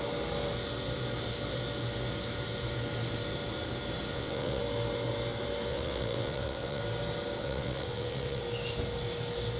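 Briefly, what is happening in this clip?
Steady hum of a leather-working machine's electric motor running while leather strips are fed through it.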